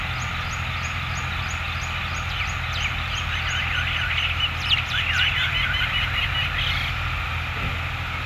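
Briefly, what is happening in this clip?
Tractors running a little way off, a low steady engine hum, while tractor-trolleys tip their loads of soil; small birds chirp throughout.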